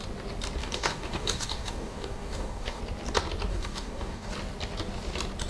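Computer keyboard typing: soft, irregular key clicks.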